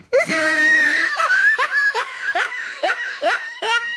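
Loud laughter in a run of short, repeated 'ha' bursts, about three a second, starting after a brief silent cut at the very start.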